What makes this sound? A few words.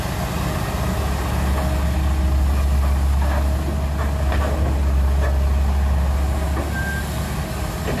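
excavator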